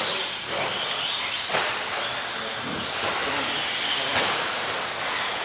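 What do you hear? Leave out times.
Several electric 1/10-scale RC stadium trucks racing: their motors whine, rising and falling as they speed up and pass, over a continuous hiss of tyres on the track surface.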